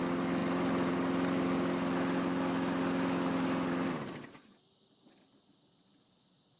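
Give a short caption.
Toro Recycler mower's 190cc Briggs & Stratton 675-series engine pull-started.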